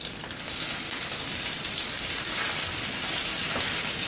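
Flour-dusted rainbow trout frying in a pan of half butter and half olive oil: a steady sizzle that grows louder a little under a second in, with a few light ticks.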